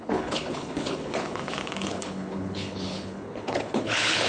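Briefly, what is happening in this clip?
A door handle and latch click.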